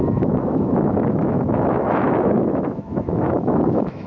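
Wind buffeting a handheld camera's microphone, an uneven rushing noise with a few small handling knocks and a brief lull about three seconds in.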